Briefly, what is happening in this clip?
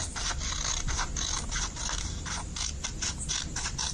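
Scissors cutting a sheet of paper along a folded crease.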